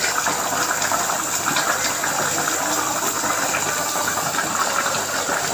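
Thick mango curry simmering in an earthenware pot, a steady fine bubbling and spitting.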